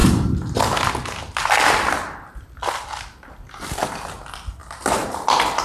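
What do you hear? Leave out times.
Footsteps crunching over a debris-strewn floor: a faint tap or two.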